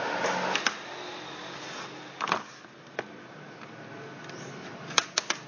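A metal pry tool scraping along the seam of an HP 14 laptop's plastic bottom case, then sharp clicks as the case's retaining clips snap loose: one about half a second in, another in the middle, and three in quick succession near the end.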